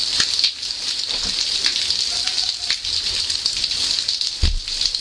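Heavy rain pouring onto pavement and puddles, a steady hiss full of close drips and splashes, with one brief low thump about four and a half seconds in.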